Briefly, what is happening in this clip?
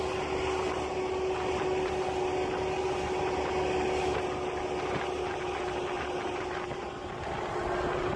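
Small motorboat's engine running steadily under way, a constant hum over the rush of wind and water.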